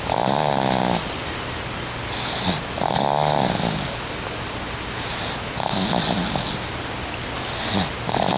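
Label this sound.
baby snoring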